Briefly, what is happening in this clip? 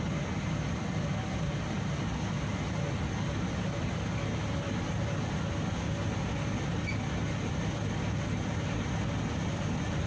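Rotogravure printing press running: a steady, loud mechanical drone and hum from its motors, rollers and blower, unchanging throughout.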